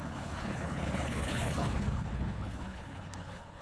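Wind rushing over a handlebar-mounted camera microphone, with tyre noise from the e-bike rolling on asphalt, swelling to a peak about halfway through and easing off.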